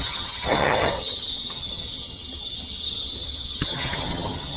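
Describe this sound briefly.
Steady, high-pitched chorus of insects in the jungle.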